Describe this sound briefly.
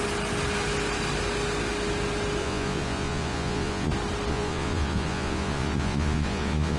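Ford 6.7-litre Power Stroke turbodiesel V8 idling steadily, with a faint steady whine over the low idle.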